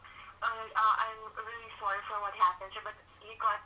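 A customer service agent speaking over the telephone line, a thin, phone-quality voice in several short phrases.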